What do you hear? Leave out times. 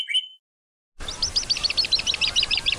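Bird chirping in two quick runs.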